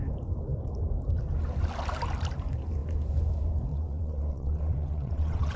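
Shoreline ambience: small waves washing against the shore, once about two seconds in and again near the end, over a steady low rumble.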